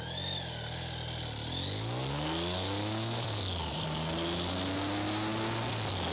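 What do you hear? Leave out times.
1987 BMW K75's three-cylinder engine under way, heard from the rider's helmet. It pulls up steadily in pitch.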